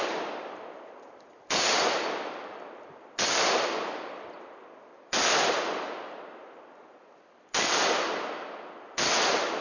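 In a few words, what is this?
rifle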